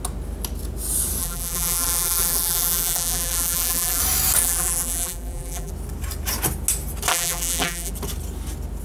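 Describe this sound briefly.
Craft knife slicing through paper-faced foam board along a steel ruler.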